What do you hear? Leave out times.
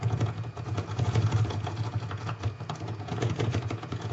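A lock-pick rake scrubbed rapidly in and out of the keyway of a Mila six-pin euro cylinder, its pin tumblers clicking and scraping as they are raked toward the shear line.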